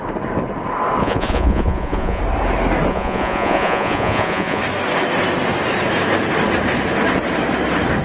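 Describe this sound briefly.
Jet engines of a formation of Rafale fighters flying overhead, a steady noise, with wind buffeting the microphone.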